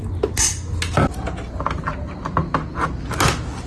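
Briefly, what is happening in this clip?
Handling noise from taking apart a desktop computer: scattered sharp clicks and light knocks of metal chassis parts and plastic cable connectors, with a low rumble underneath at times.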